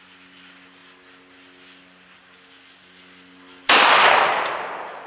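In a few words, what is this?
pistol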